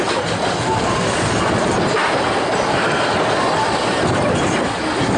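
Spinning wild-mouse roller coaster car rolling along its steel track: a steady rumble and rush of wheels on rail as the car runs and turns.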